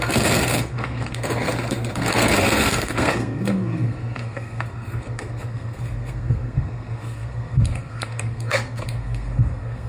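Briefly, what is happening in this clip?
Clear plastic packaging bag crinkling and rustling in irregular bursts as it is handled and pulled off a power tool.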